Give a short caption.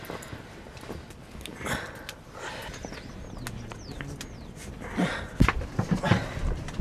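Scattered small knocks and clatter of cooking things being handled by an open wood fire, with a wok heating on the flames.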